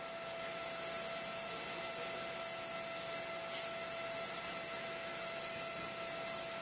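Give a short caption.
Makino V22 vertical machining center's high-speed spindle hard-milling hardened powdered-metal steel with a small end mill. A steady machine sound with a constant mid-pitched hum and several high whining tones over a hiss.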